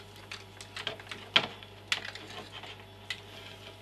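Irregular clicks and light knocks of a coiled power lead being unwound and handled, loudest about one and a half seconds in.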